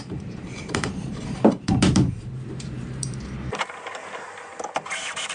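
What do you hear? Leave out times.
Cordless drill driving into 2x4 wood in several short, faint runs.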